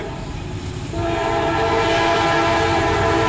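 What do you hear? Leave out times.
CSX diesel freight locomotive's air horn sounding a series of long blasts with short breaks between them as the train approaches and passes.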